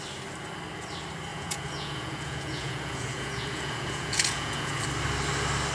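A machine's steady low hum, growing louder toward the end. Two sharp clicks, about one and a half seconds in and near the end, and a few faint, short, high chirps that fall in pitch.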